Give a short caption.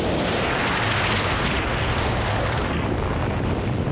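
Heavy wind rushing over the camera's microphone as a skydiver flies a parachute canopy down through turns, surging and easing in waves.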